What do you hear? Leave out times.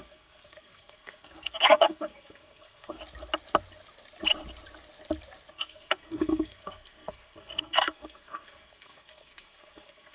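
Underwater sound through a camera housing on a speargun during a breath-hold dive.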